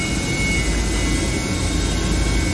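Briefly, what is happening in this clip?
HT-1325RBS ATC CNC router spindle running and cutting a wooden panel: a steady high whine over a continuous low rumble from the machine's extraction and running gear.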